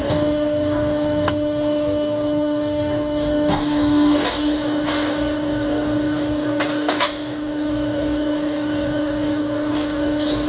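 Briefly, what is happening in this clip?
CNC press brake running with a steady hum, with sheet-metal parts knocking and clanking against the machine now and then as they are fed in and bent.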